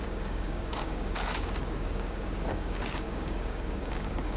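Cardboard smartphone box being handled and its lid lifted off: a few short scrapes and taps of card against card and fingers, over a steady low hum.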